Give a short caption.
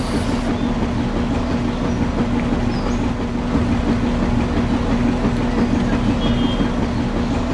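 Small battery-powered electric motor driving a miniature tin-can cement mixer, running steadily with a constant hum and a continuous low rattle from the drum and its drive.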